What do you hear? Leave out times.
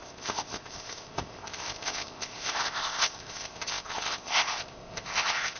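A steady faint hum with a few isolated ticks.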